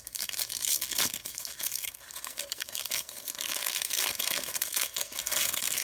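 Foil Pokémon TCG booster pack wrapper being torn open and crinkled by hand, a dense run of crackling rustles with a louder crackle about a second in.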